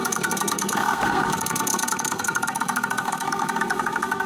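Small 49cc two-stroke engine of a pocket dirt bike, just pull-started, running steadily at idle with its idle speed freshly turned down at the carburettor's idle screw.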